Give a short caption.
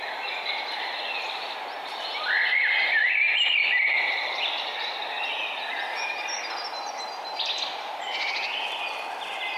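Birds chirping in three short bouts over a steady background hiss, like a nature ambience track.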